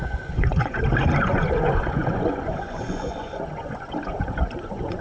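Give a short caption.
Scuba diver breathing through a regulator underwater.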